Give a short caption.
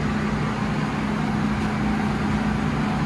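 Steady low hum and whir of running coin-laundry machines.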